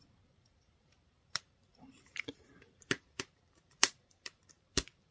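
Scattered small plastic clicks and taps, about half a dozen at uneven intervals, as an action figure's plastic staff is handled and pushed into the figure's hand.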